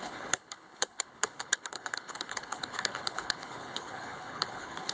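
Rapid, irregular clicking of computer keys as a weather-model forecast map is stepped forward frame by frame; the clicks come thickest in the first few seconds and thin out towards the end.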